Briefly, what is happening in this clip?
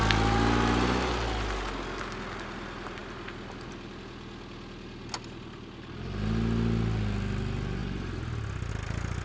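Classic Rover Mini's A-series four-cylinder engine running as the car drives, its note rising and falling several times as it is revved and eased off.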